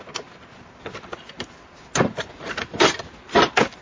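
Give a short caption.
Bench-mounted lever hand shear biting through sheet steel while a curve is cut: a faint, irregular series of short clicks and snips, one cut after another.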